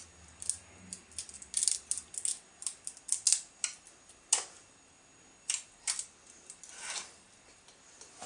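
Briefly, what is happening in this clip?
Metal scraper blade prying a freshly printed PLA phone case off the 3D printer's taped print bed.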